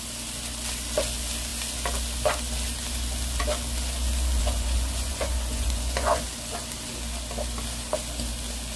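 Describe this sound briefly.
Finely chopped vegetables sizzling in a little sesame oil in a hot nonstick pan, stir-fried over high heat with a wooden spatula that scrapes and taps against the pan in irregular strokes.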